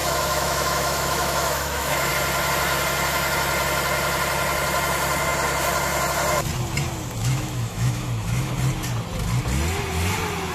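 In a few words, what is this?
rice thresher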